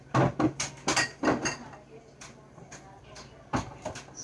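Groceries being put away: a quick run of sharp knocks and clunks as items are set down on shelves, about five in the first two seconds and two more near the end.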